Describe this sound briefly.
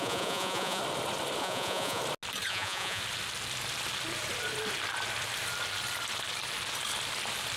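Hot oil bubbling and sizzling around grasshoppers deep-frying in a wok, a dense steady crackle broken by several brief cuts.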